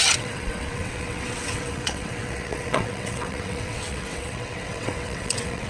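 Hand wrench work on engine mount nuts and bolts: two short bursts of ratchet-like metal clicking right at the start, then a few single clicks and knocks of tool on metal, over a faint steady hum.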